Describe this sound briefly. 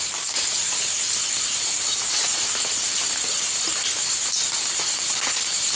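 Steady high chirring of night insects, with scattered light clicks and taps of chopsticks against bowls and the pot.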